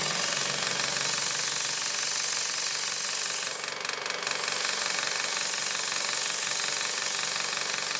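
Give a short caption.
Hegner scroll saw running steadily at low speed with a strip of 120-grit sandpaper clamped in place of the blade, its rapid up-and-down stroke rubbing the paper against the edge of a wooden workpiece. The sanding is removing burn marks left by a worn saw blade.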